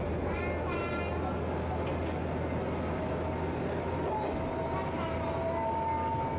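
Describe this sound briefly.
Kanto Railway Joso Line diesel railcar running, heard from inside the car: a steady low engine drone with wheel and rail noise.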